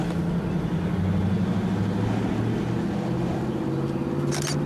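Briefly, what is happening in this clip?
A motor vehicle engine running nearby.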